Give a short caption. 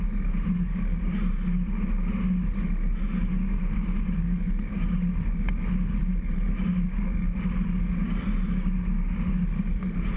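Steady running noise of a recumbent trike rolling along a concrete trail: tyres and chain drivetrain giving a constant hum, with a low rumble underneath.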